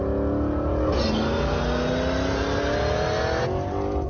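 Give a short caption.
Sports car engine accelerating hard, its pitch climbing steadily and dropping back a few times, over a deep rumble.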